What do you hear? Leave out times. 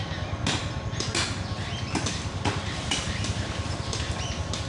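A string of sharp, irregular clicks and snaps, about ten of them, over a steady outdoor hiss, with a few faint short chirps among them.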